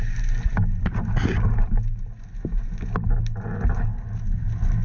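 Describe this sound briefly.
Underwater sound picked up through a camera housing: a steady low rumble of water moving around the camera and diver.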